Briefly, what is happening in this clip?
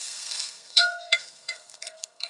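Rustling and scraping in dry grass and soil, broken by several sharp metallic clinks that ring briefly, as dug-up iron harrow teeth are handled.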